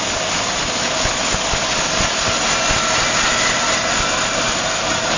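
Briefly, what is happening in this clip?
Slendang sawmill, a vertical up-and-down saw blade, running and cutting lengthwise through a rambutan log.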